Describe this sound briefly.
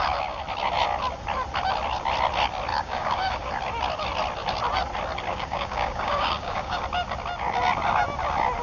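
A flock of greater flamingos honking continuously, many birds calling over one another at once. This is the chorus of a group courtship display, with head-flagging and wing-salutes.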